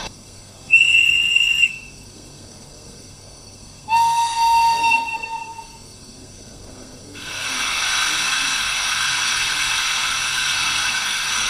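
Recorded steam sounds from the sound decoder of a Rivarossi H0 FS Gr741 steam locomotive model. A short, high whistle blast comes about half a second in and a longer, deeper whistle about three and a half seconds in, which wavers as it dies away. From about three quarters of the way through, a steady, loud hiss of steam sets in.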